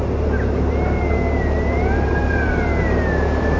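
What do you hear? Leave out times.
Steady low vehicle rumble, with thin faint tones gliding slowly up and down above it.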